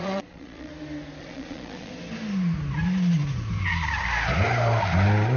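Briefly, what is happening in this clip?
Rally cars driven hard through corners one after another, engines revving up and down through gear changes with sharp crackles and pops when lifting off. Tyres squeal as the cars slide through hairpin bends.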